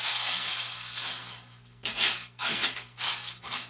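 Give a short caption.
Small aquarium gravel poured from a plastic basket onto substrate in a glass tank.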